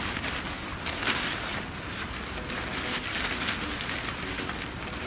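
Oxford 210D polyester tent fabric rustling and flapping in irregular swishes as an umbrella-style ice-fishing tent is collapsed and folded.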